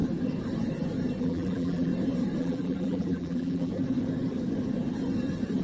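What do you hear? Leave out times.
Pet grooming dryer running with a steady low hum.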